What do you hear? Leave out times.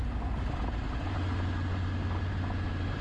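Vehicle engine running under way with a steady low drone, its pitch slowly rising and falling with the throttle.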